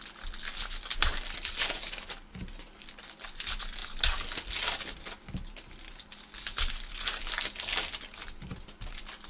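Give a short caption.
Foil trading-card pack wrappers crinkling and rustling in repeated irregular bursts as they are handled, torn open and crumpled, with a few light clicks among them.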